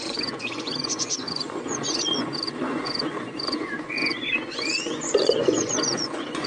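Insect chirping in a steady rhythm, about two short high chirps a second, with bird chirps scattered over it.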